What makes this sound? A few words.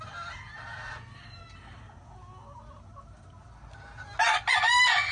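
rooster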